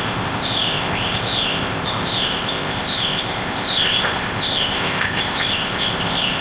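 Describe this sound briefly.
Summer insect chorus.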